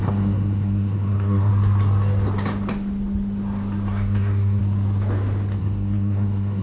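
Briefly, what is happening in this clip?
Powered wheelchair driving at full speed: a steady low hum from the drive, with a faint shifting noise and a couple of light clicks.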